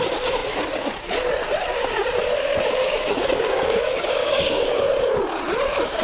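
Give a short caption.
Traxxas Slash 4x4 electric RC truck driving through snow, its motor whine rising and falling over and over with the throttle.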